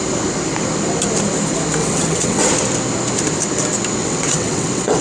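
Small clicks and scrapes of plastic as a Panasonic VF200 inverter's control card is worked loose from its housing by hand, with a brief rustle about halfway and one sharp click near the end, over a steady hiss with a faint high whine.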